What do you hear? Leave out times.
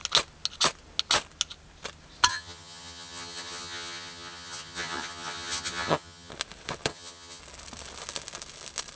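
Small campfire of dry twigs, moss and birch sticks crackling as it burns, with many irregular sharp snaps and pops.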